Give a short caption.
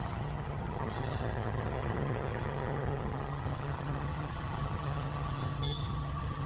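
Steady engine and road noise of town traffic heard from a moving motorbike.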